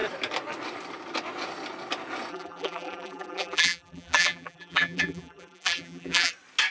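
Blacksmith's hammer striking red-hot steel on an anvil: about six sharp, ringing blows roughly two a second, starting about three and a half seconds in. Before the blows there is a steady background din.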